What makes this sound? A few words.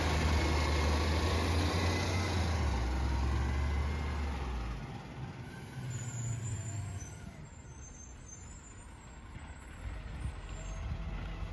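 garbage truck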